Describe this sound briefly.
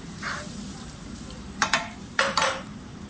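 A spatula stirring milk into a butter-and-flour roux in a nonstick frying pan to make a white sauce, with several short scrapes and knocks of the spatula against the pan.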